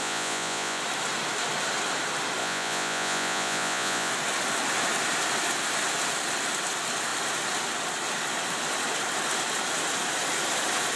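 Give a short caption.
Heavy rain pouring down steadily, a constant loud hiss of rain on paving and roofs.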